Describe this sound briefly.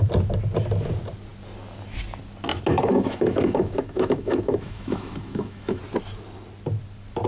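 Plastic fan and fan cover of a tumble dryer being handled and fitted back into the fan housing.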